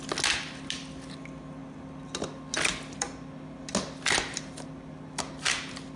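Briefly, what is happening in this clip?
Long-handled loppers cutting through raw chicken pieces and bone: a run of sharp crunching snaps, about ten of them at uneven intervals.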